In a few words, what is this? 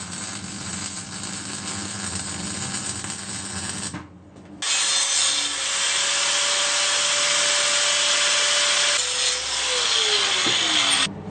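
power tool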